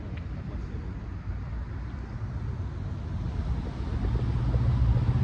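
Road traffic: a steady wash of passing cars, with a vehicle's low engine hum growing louder over the last few seconds and then cutting off abruptly.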